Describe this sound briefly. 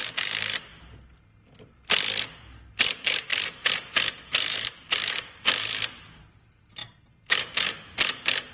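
Hand ratchet wrench clicking as a socket drives a bolt into the garage door hardware bracket on the wooden jamb.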